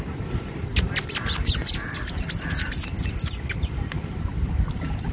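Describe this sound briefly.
Outdoor ambience of shallow water with a low rumble of wind or water on the microphone, broken by clusters of sharp clicks.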